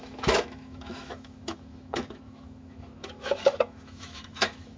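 CB amplifiers being handled and shifted about on a workbench: a series of short knocks and clatters, loudest about half a second in and in a quick cluster around three and a half seconds.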